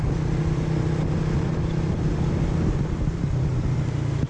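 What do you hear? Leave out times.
Suzuki Raider R150 Fi's single-cylinder engine running steadily as the motorcycle rides along the road.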